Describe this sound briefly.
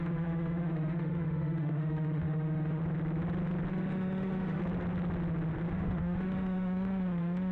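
Drone motors and propellers running loud and steady, heard on the aircraft's own camera mic as a hum with many overtones.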